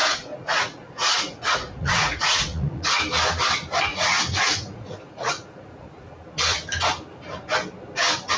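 Small palette knife scraping paint, in a run of short scraping strokes about two a second, with a break of about a second a little past the middle.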